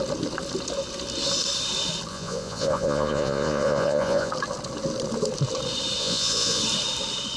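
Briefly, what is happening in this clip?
Scuba diver breathing through a regulator underwater.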